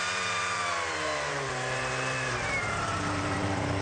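Two-stroke snowmobile engine revving up and holding high for about two seconds, then dropping back to a lower steady speed, as the stuck sled tries to dig itself out of deep snow.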